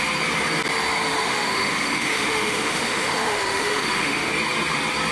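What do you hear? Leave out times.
Upright vacuum cleaner running steadily on carpet.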